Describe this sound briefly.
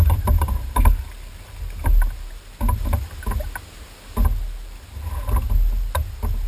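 Water slapping and sloshing against a sea kayak's hull in an open-ocean swell.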